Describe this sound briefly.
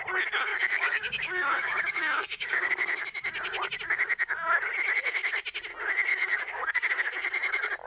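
A chorus of many frogs croaking continuously, calls overlapping.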